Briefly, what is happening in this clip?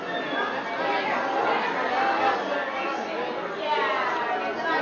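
Background crowd chatter: many people talking at once, overlapping, with no single voice standing out.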